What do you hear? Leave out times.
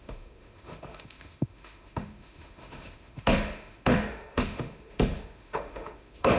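A hard plastic container and its lid knocking and clattering on a wooden floor as a capuchin monkey handles them: a string of irregular sharp knocks.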